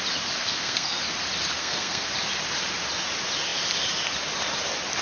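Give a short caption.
Outdoor forest ambience.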